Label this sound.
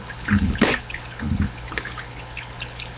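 filter media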